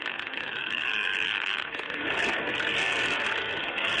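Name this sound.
welding arc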